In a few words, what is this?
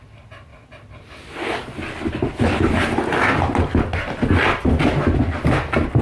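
dog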